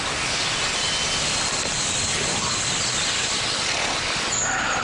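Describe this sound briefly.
Woodland ambience.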